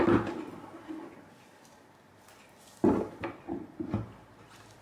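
A few short knocks and clatters of things being handled on a worktop, one cluster at the start and several more about three seconds in.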